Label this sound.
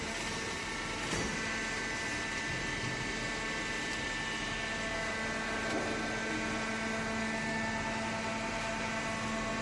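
baler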